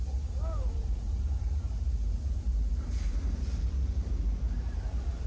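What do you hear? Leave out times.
Staged flash flood on a studio street set: a torrent of water released down the street, rushing and splashing over a deep rumble.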